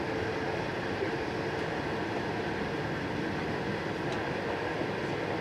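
Interior running noise of an E4 series Max Shinkansen at speed, heard from the upper deck of a motor car: a steady rush of wheel, rail and air noise with a faint steady tone underneath.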